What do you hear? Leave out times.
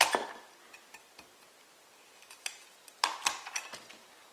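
Large kitchen knife cutting leaves and stalk off a head of cauliflower on a plastic cutting board.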